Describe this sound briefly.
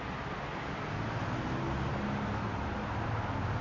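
Street traffic.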